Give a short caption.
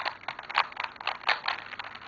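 A new 3x3 Studio speedcube, not yet broken in, being turned rapidly by hand: fast runs of plastic clicking and clacking.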